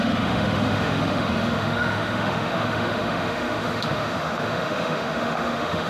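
Steady background hum and hiss with a faint steady tone, broken by a few faint clicks about four seconds in and near the end.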